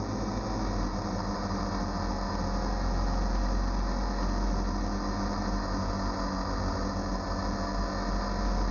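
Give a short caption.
DJI Phantom quadcopter's electric motors and propellers buzzing steadily, heard from a GoPro mounted on the drone itself, the pitch shifting slightly now and then as it manoeuvres.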